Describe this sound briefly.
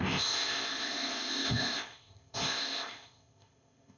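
Cordless drill driving up into the garage ceiling in three bursts.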